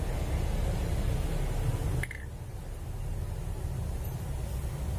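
Steady low background hum with a hiss over it. The hiss drops away suddenly a little after two seconds, with a brief high blip at that point.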